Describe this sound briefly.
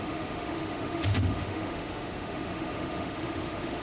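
Steady machinery hum inside a tower crane's cab.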